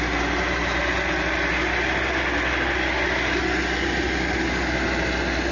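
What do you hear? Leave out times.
Bobcat skid-steer loader's engine running steadily while it lifts and tips a bucket of mulch into a small trailer.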